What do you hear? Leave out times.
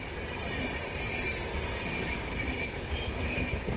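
WAP7 electric locomotive hauling an LHB-coach express passing at high speed.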